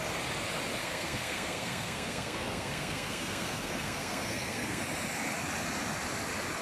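Swollen, muddy mountain river in flood, rushing steadily over rocks and through rapids.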